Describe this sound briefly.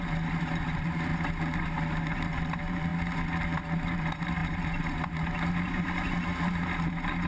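Honda FL400R Pilot's single-cylinder engine running hard while driving on sand.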